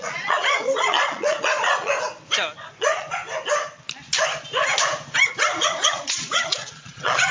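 Street dogs barking and yipping over and over, several short barks a second with brief lulls.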